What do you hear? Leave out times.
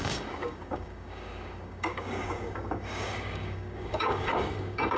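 Metal clinks and knocks of a Magpul armorer's wrench on an AR-15's aluminum barrel nut in a vise, as the nut is loosened and retightened to seat the barrel.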